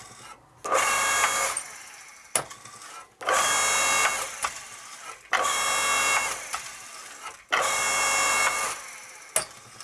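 A 7-ton electric log splitter, used as a forge press, cycling its ram over a short stroke. The electric motor and hydraulic pump run in four bursts of about a second each. Sharp clicks fall between the runs.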